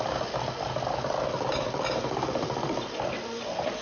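Stick hand blender running in a glass bowl of cupcake batter, its motor running steadily while the blade churns the thick mix.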